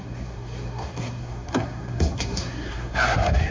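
A few light clicks and taps of small plastic toy figures being handled on a hard tabletop, with a short breathy sound near the end.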